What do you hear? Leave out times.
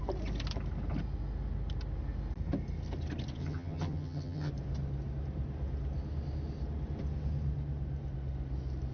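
Steady low rumble of a car's engine and cabin, heard from inside the vehicle, with a few short clicks here and there.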